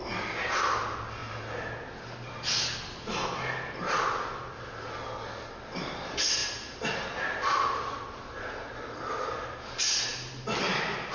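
Sharp, hissing exhalations from several people lifting kettlebells, a short forceful breath on each rep, about ten in all at irregular intervals as the lifters work out of step.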